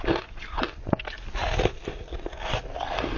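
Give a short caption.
Frozen shaved ice topped with passion fruit pulp being bitten and chewed: a continuous run of many quick, crisp crunches and cracks.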